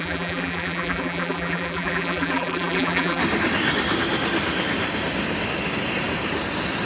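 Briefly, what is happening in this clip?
Union Pacific freight locomotives sounding their multi-chime air horn for a grade crossing.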